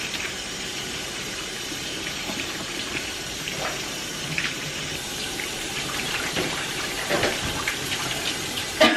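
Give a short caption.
Kitchen faucet running steadily into a stainless steel sink, the stream splashing over frozen pork chops held under it to thaw.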